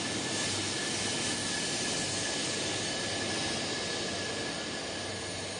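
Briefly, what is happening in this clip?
Genbi Shinkansen, an E3-series bullet train, running past along a station platform and away.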